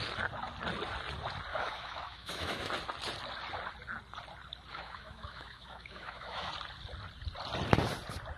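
Small waves lapping and splashing at the edge of a lake in faint, irregular swishes, with one sharper splash near the end.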